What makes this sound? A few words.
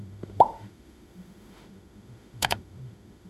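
laughter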